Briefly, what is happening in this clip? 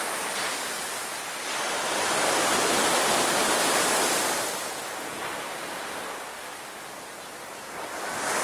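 Sea waves breaking on a beach.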